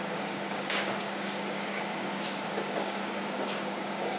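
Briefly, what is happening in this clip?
Scattered light clicks and taps of a metal palette knife working oil paint on a stretched canvas and palette.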